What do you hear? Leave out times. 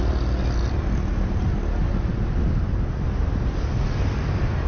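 Road traffic noise, with low wind rumble on the microphone of a camera riding along a bicycle lane.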